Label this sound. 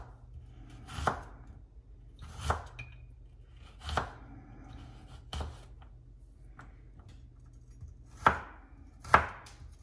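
impacts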